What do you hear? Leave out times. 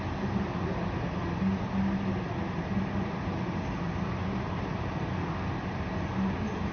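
Ex-JR Hokkaido Kiha 183 diesel railcar train pulling away from the platform, its diesel engines giving a steady rumble.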